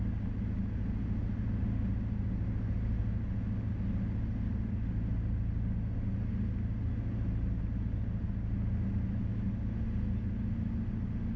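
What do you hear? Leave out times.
Cessna 152's four-cylinder Lycoming O-235 engine and propeller, heard from inside the cabin on a landing approach.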